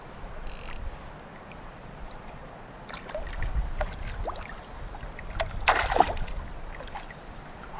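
Lake water lapping against the rocky shore, with wind rumbling on the microphone. A brief rustle comes about half a second in and another around five and a half seconds in.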